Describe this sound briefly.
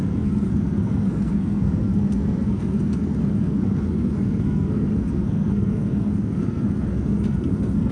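Steady in-flight cabin noise of a Boeing 787-9 airliner with Rolls-Royce Trent 1000 engines: a loud, even, low drone of engines and airflow with a steady low hum.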